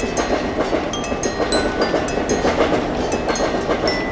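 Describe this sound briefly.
Passenger train passing at speed: a steady rumble of wheels on rail, with clattering and scattered short metallic pings.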